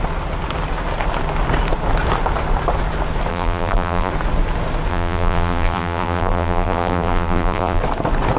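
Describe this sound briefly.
Tyres of a 1991 Toyota pickup rolling over loose gravel, a steady crackle of stones crunching and popping under the tread, with the truck's V6 engine running low underneath.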